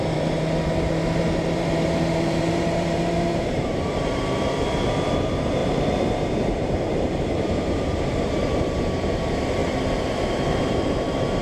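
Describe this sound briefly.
Sport bike's inline-four engine running at a steady road speed, heard from the rider's helmet with heavy wind rush.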